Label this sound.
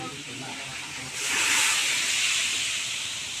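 hiss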